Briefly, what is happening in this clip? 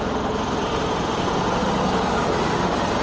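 Stationary vehicle's engine idling with street noise, heard from inside the cabin.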